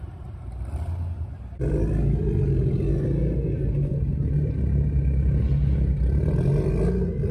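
A car pulling away, its engine sound fading. About one and a half seconds in it cuts abruptly to a louder, steady drone of engine and road noise inside a moving car's cabin.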